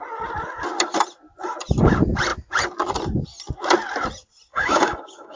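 Scale RC rock crawler climbing over rocks in short throttle bursts: its electric motor and gears whir in spurts while the tires scrabble and the chassis knocks against the rock, with a sharp knock about three and a half seconds in.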